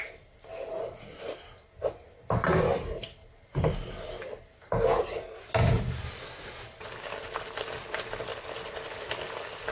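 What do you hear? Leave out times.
Wooden spoon scraping and stirring thick tomato and chilli sauce in a nonstick pan, in irregular strokes with a few knocks against the pan.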